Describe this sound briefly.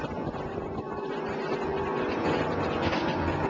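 Contender 27 center-console boat under way, its outboard engines running with a steady hum over wind and rushing water.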